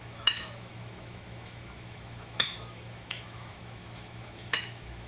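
Metal spoon clinking against a ceramic bowl while food is scooped: four sharp, ringing clinks spaced unevenly, with a couple of lighter taps between them.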